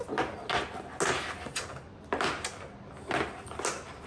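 Irregular sharp plastic clicks and knocks from a hard plastic mouse carry case being handled and its side snap latch pried at, the loudest knock about halfway through.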